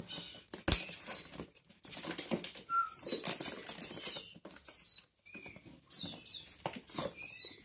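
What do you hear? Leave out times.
Packing tape being ripped and peeled off a cardboard box, with crinkling and tearing noises, while small birds give short, high, downward-sweeping chirps over and over.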